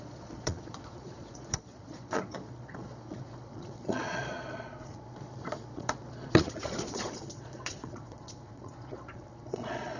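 Engine coolant dripping and splashing as the lower radiator hose is worked off, with scattered sharp clicks and knocks from the hose and tools. There is a louder stretch about three and a half seconds in and a sharp knock soon after.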